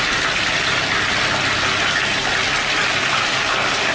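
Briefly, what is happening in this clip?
Tuna pieces frying in hot cooking oil in a pan.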